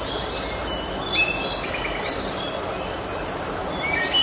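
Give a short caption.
A shallow stream running over rocks.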